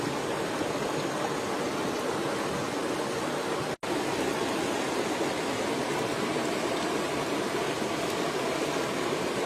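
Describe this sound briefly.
Steady, even rushing noise like running water.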